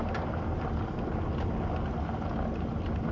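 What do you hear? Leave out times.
Vehicle cabin noise while driving on a gravel road: the engine hums steadily under the rumble of tyres on gravel, with scattered clicks and rattles.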